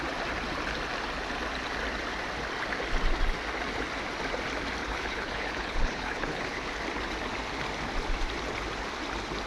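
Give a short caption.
River water rushing steadily over low rock ledges and small cascades.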